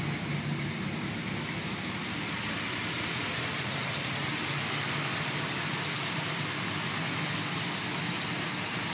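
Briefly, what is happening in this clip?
A V8-swapped Mazda RX-7's 355 V8, with a mild cam, long-tube headers and true dual exhaust, idling steadily with a deep, even exhaust note.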